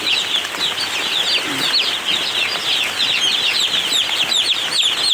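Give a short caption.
A large flock of young chicks peeping all together.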